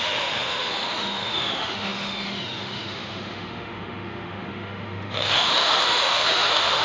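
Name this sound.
electric drill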